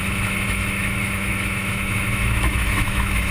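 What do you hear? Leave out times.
Honda B16A four-cylinder VTEC engine heard through its custom sidepipe exhaust (4-1 header, test pipe, resonator and SLP Loud Mouth muffler) while the car is driven. The loud exhaust note climbs slowly and drops back a few times at gear or throttle changes. Tyre and road noise sit underneath, picked up by a microphone right beside the side-exit pipe.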